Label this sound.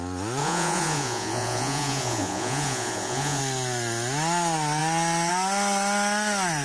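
chainsaw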